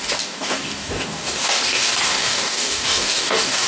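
Bubble wrap and packing tape on a large wrapped package rustling and crackling under the hands as it is handled and turned. Faint rustling with scattered short sharp crackles, the sharpest near the end.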